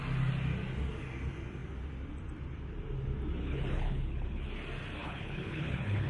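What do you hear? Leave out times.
Road traffic.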